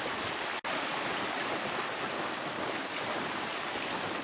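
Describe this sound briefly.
Choppy sea water washing and splashing in a steady rush, with wind buffeting the microphone.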